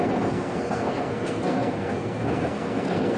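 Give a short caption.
Kintetsu electric commuter train running along the line, heard from inside the front car: wheels clicking over rail joints above a steady running hum.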